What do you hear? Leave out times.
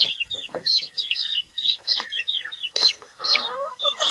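Young chickens peeping with rapid, short high chirps all the way through, broken by a few louder knocks.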